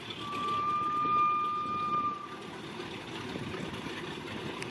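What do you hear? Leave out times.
The four radial engines of a B-17 Flying Fortress run steadily as it taxis.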